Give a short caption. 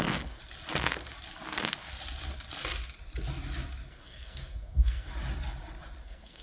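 Hands squeezing and crushing crumbled dry soap coated in starch: a dry crunching and crinkling that comes in irregular handfuls, with soft low bumps of the hands on the table.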